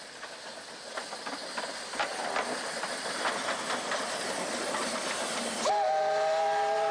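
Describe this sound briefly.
Narrow-gauge steam locomotive approaching and passing with its train. Its running noise and steam hiss build up.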